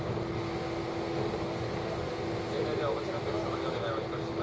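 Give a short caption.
Running noise heard inside the cabin of a JR East 185 series electric train under way: a steady rumble with a constant hum.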